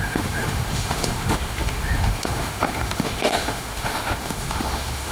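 Scattered sharp knocks and clicks at irregular intervals at cricket net practice, with a bowler's footfalls on the artificial turf as he walks back and runs in, over a steady low rumble. The loudest knock comes right at the start.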